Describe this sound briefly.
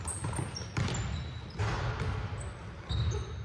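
Basketball bouncing on a hardwood gym floor.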